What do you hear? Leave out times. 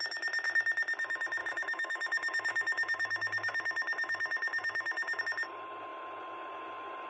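Weather alert radio sounding a severe thunderstorm warning.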